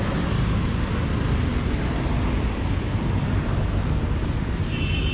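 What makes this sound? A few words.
road traffic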